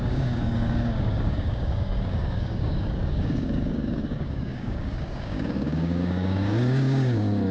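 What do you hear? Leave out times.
300 cc two-stroke TPI enduro motorcycle engine being ridden hard, its pitch climbing and dropping again and again as the throttle is opened and closed through the gears.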